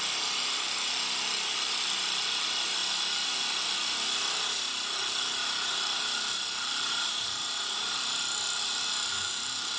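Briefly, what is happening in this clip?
Double-head, four-knife CNC wood lathe cutting two wooden spindles at high speed: a steady high whine with the rasp of knives taking off wood chips.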